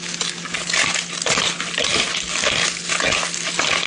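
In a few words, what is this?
tongs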